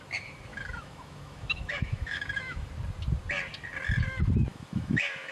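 Shorebirds calling: short calls every second or so, several of them sliding down in pitch. Dull low thumps come in the last second and a half and are the loudest sounds.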